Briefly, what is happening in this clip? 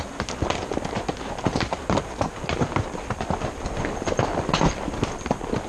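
Hoofbeats of a ridden horse on a rocky dirt trail.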